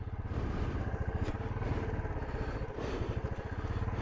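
Royal Enfield Bullet 350's single-cylinder engine running at steady revs while the motorcycle is ridden along a dirt trail, its firing pulses making a quick, even beat.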